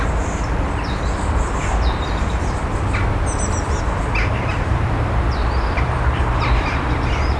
Piłsudskiego, Skwer za Planetarium - Stara Łyna
Recorded during audio art workshops "Ucho Miasto" ("Ear City"):